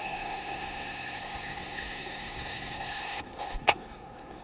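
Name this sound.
cordless drill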